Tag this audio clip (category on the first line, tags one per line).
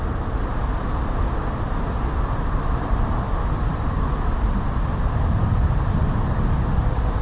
Soundscapes > Nature
natural-soundscape
phenological-recording
nature
alice-holt-forest